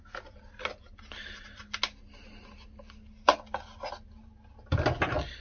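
Handling sounds of a tooled leather knife sheath: leather rubbing and the knife being drawn out of it, with a few sharp clicks and a louder rustle near the end.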